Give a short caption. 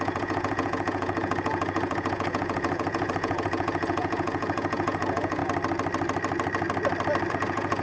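Live-steam engine of a 3-inch scale Case traction engine running steadily as it drives along, with a fast, even mechanical beat.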